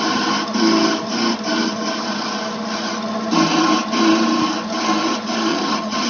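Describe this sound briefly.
Wood lathe running with a hand-held turning tool cutting into a spinning wooden blank: a steady motor hum under the rough scraping hiss of the cut, pulsing as the tool rides the surface and broken by frequent short ticks.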